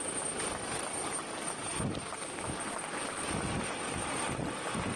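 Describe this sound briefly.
Coastguard search-and-rescue helicopter flying low close by, its rotor and engines running steadily.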